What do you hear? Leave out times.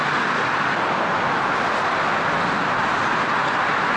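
Steady outdoor background noise like distant road traffic.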